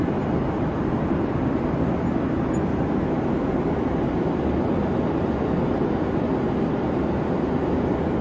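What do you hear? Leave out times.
Steady, even drone of a jet airliner in flight, a constant low rumble with no change in pitch or level.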